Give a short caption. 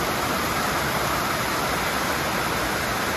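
Heavy rain pouring down in a steady, even hiss that holds level throughout.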